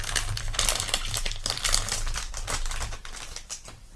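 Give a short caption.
A Magic: The Gathering set booster pack's wrapper being torn open and crinkled by hand.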